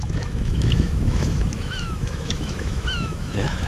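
A string of short, high squeaky calls, each dipping and rising in pitch, over a steady low rumble.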